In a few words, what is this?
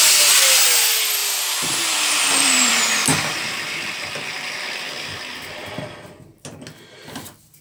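angle grinder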